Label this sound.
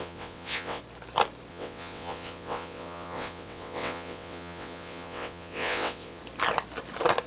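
eating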